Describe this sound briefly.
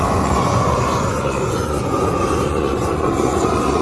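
Hose-fed gas torch burning steadily as it chars a hollow log beehive, a continuous rushing flame noise that wavers slowly in pitch.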